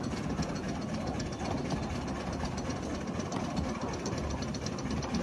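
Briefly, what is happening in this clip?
Miniature 7¼-inch gauge steam locomotive running along the track, heard from the driver's seat: a steady fast mechanical rhythm of the engine and wheels.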